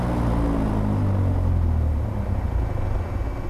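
Piper Warrior's four-cylinder Lycoming engine winding down as the throttle is pulled to idle after the run-up, its drone falling in pitch over about two and a half seconds. It settles into a low, rougher idle near 500 RPM and keeps running, which is the sign of a good idle check.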